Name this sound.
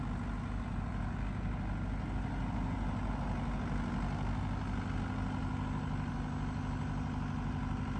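tractor engine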